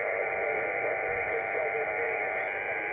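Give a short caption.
Yaesu FT-817 shortwave transceiver's speaker on 17 m sideband putting out a steady buzzing noise with fixed tones, interference from a nearby plasma TV that swamps the band; a weak voice wavers faintly underneath.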